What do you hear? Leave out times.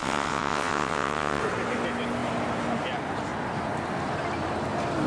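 City street traffic: motor vehicles running and passing, with people talking in the background.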